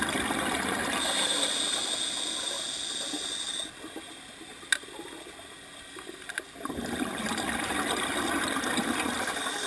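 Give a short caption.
Scuba diver breathing through a regulator underwater.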